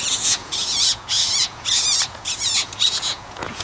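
High-pitched warbling squeaks in short bursts, repeated about twice a second, cutting off suddenly near the end.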